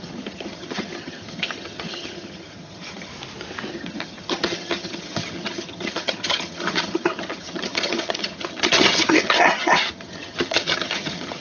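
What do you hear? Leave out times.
Newspaper rustling and crinkling under a squirming schipperke puppy as a hand rubs it, in scattered small crackles.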